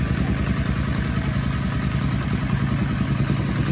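Engine-driven tamping rammer (jumping jack compactor) running and pounding a dirt floor with a rapid, even stream of thuds.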